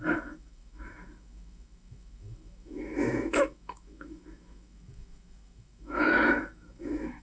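A woman's short breathy vocal sounds and breaths, half a dozen in a row without words, with a sharp click near three and a half seconds in.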